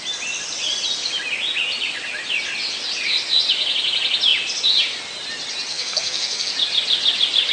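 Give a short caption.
Songbirds singing.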